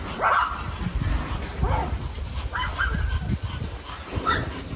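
Dogs barking at a herd of cattle they have spotted: one loud bark about half a second in, then several more scattered barks and cries.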